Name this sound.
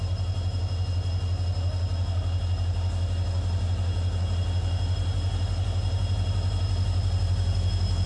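diesel locomotive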